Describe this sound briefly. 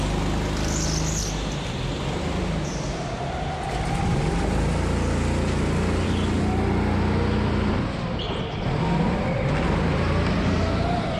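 Rental go-kart driven on an indoor track, heard from on board: the motor note rises and falls over and over as the kart speeds up on the straights and slows for corners, over a low rumble.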